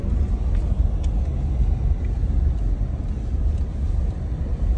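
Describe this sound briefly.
Car cabin road noise while driving slowly.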